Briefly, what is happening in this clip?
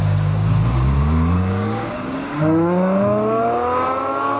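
Ferrari sports car's engine accelerating.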